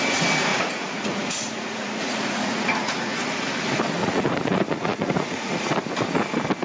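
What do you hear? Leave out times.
Loud, steady din of a metalworking factory floor making stainless steel hardware, with many machines running at once, metal clattering and a couple of brief high squeals.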